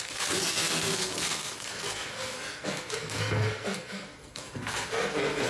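Kitchen handling sounds: irregular rustling and rubbing with a few small knocks, a sharp click at the very start.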